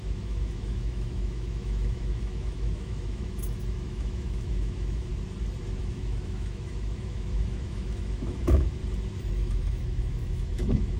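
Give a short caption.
Car driving.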